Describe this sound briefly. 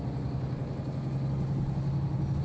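JR Hokkaido KiHa 40 series diesel railcar's engine running while the car stands still.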